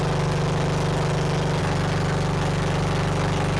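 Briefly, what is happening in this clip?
Engine of a motorized outrigger fishing boat (banca) running steadily at cruising speed, heard from on board.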